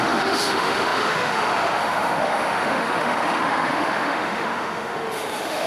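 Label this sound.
traffic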